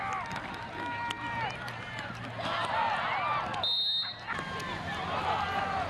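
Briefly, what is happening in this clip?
Football crowd of spectators shouting and cheering, many voices overlapping throughout.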